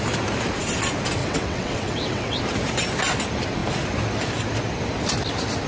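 Folding stainless-steel fire stand clinking as it is slid out of its canvas pouch and its legs are swung open: a few short, sharp metal clinks, the sharpest about five seconds in.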